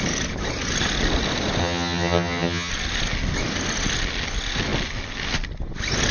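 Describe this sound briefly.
HSP radio-controlled car driving fast on asphalt, heard from a camera riding on its chassis: loud road and wind noise from the tyres and air, with a high motor whine that rises and falls with speed.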